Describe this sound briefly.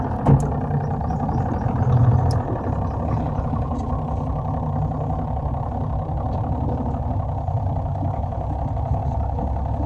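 Small tiller-steered outboard motor on a jon boat, running at a steady speed.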